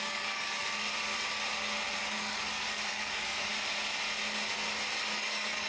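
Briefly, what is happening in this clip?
Motor-driven wood saw running steadily with a hum and whir.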